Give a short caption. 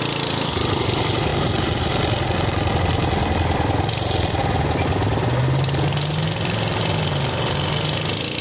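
Minibike's small single-cylinder engine running while riding.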